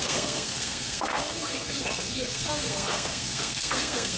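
Lamb and vegetables sizzling steadily on a hot domed jingisukan grill, with a few sharp clicks of metal tongs against the grill and meat, the loudest about a second in.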